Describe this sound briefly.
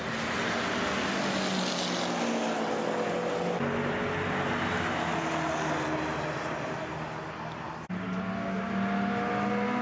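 Sprint-race cars accelerating down a straight at full throttle, engine pitch climbing and falling as they shift gears.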